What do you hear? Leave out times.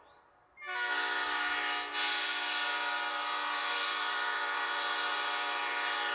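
3D-printed replica of a Nathan Airchime P5 five-chime train horn, blown on air at 120 psi: four long blasts of a steady multi-note chord.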